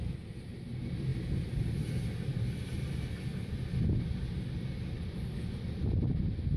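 CN freight train of tank cars rolling past, a steady low rumble that swells a few times, heard from inside a waiting car.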